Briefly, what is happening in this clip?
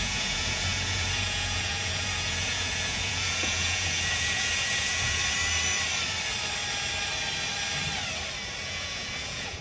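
Fuel tanker's delivery pump and meter pumping gas oil through the hose reel with a mechanical whine.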